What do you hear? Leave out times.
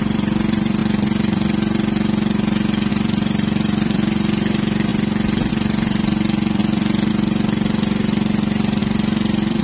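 Fishing boat's engine running steadily at constant speed, its pitch and level unchanging throughout.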